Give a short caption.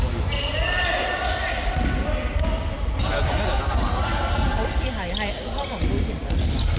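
Basketball bouncing on a hardwood gym floor.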